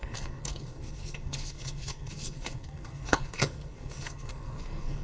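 A deck of oracle cards shuffled by hand: a quick run of soft card clicks and flicks, with a couple of sharper taps a little past halfway.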